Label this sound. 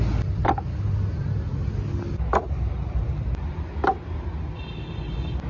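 tile mold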